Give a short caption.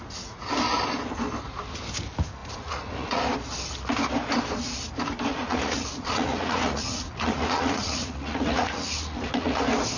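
Drain inspection camera being fed along corrugated drain pipe: the push rod and reel give irregular clicks and rattles over a steady hum.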